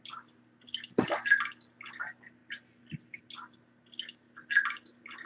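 Short, scattered drip-like plinks and blips from a cat game app on a tablet, over a steady low hum. One louder knock comes about a second in.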